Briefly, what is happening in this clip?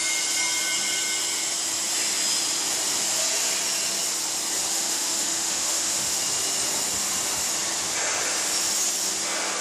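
Steady machinery noise in a steel-fabrication workshop: a loud continuous hiss over a steady low hum.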